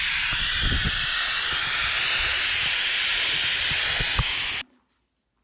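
Air hissing out of an inflatable stand-up paddle board's valve as the pin is pushed down to deflate it. The hiss is loud and steady and cuts off suddenly about four and a half seconds in.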